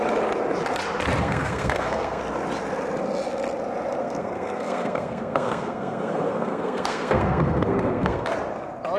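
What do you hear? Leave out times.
Skateboard wheels rolling steadily on a smooth concrete floor, with several sharp board clacks and landing thuds spread through the run as tricks are popped and landed in a line.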